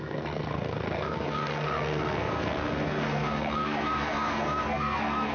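Police car siren in a fast repeating yelp, coming in about half a second in and growing louder as it approaches.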